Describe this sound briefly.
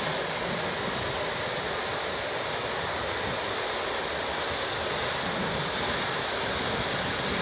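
A long freight train of boxcars hauled by two electric locomotives rolling past, its wheels running on the rails.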